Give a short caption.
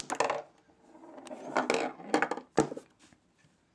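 Balls on a mini pool table clacking.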